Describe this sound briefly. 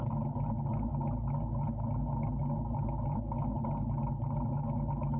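Dodge Challenger R/T's 5.7-litre Hemi V8, fitted with a Comp Cams 274 camshaft, idling steadily and loudly through its exhaust while still cold just after a cold start.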